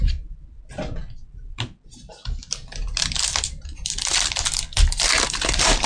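Foil wrapper of a trading-card pack being crinkled and torn open by hand, crackling on and off from about two and a half seconds in and loudest near the end.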